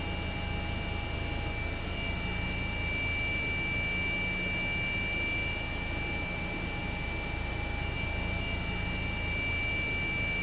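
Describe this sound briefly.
Steady helicopter noise heard from inside the cabin: engine and rotor hum with a constant high whine over it.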